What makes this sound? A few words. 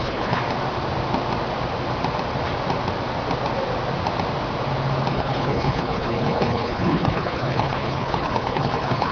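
clicks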